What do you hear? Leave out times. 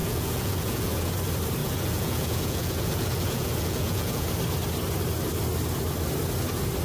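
Combine harvester running steadily while cutting wheat: a loud, even drone of engine and header machinery heard from the operator's seat.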